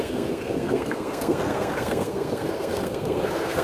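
Shoreline ambience: shallow lagoon water lapping and wind buffeting the microphone, a steady rushing noise. The RC speedboat is too far out for its motor to stand out.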